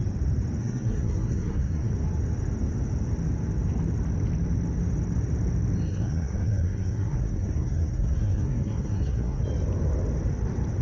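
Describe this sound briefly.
Steady lakeside ambience: a continuous low rumble under a high, unbroken insect chorus.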